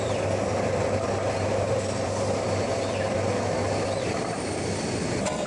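Steady, loud din of an MT Zanetti transfer machine running under robot loading, with a low hum and a mid-pitched drone. A few brief rising-and-falling whines come as the Fanuc six-axis robot arm moves, and a single sharp metallic click sounds about five seconds in.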